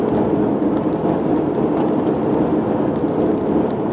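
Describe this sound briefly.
Steady drone of engine and tyre noise inside a vehicle cruising at motorway speed, with a faint hum of engine tones running under it.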